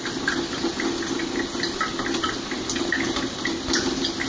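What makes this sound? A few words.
water tap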